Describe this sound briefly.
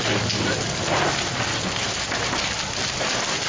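A house fire burning hard: a loud, dense crackling hiss with many sharp pops.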